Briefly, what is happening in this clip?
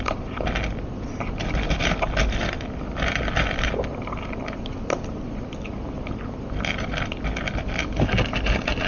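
A Pomeranian eating from its bowl.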